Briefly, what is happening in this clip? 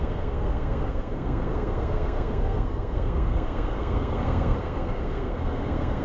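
Motorcycle engine running steadily at a cruise of around 60 km/h, with wind and road noise over it.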